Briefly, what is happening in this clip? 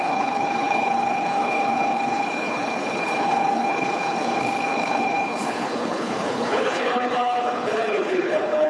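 N700-series Shinkansen train pulling out along the platform.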